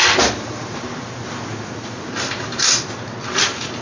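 Handling noise as a wireless access point circuit board is moved and repositioned by hand: one louder scuff right at the start, then three short, softer scuffs near the end.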